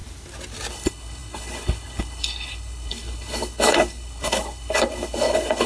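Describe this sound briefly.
Handling noise.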